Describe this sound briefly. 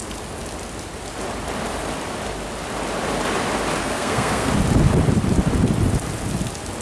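Heavy thunderstorm rain pouring steadily.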